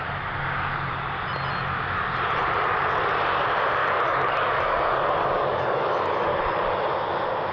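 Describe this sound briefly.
Twin turboprop engines and propellers of an ATR 72-500 airliner during its landing rollout: a steady low propeller drone under a rushing hiss.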